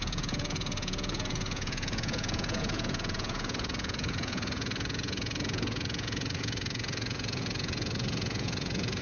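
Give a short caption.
Engine of a motorized snow tow running steadily while it pulls a sled across a snow-covered frozen lake, with a continuous loud rush of travel noise.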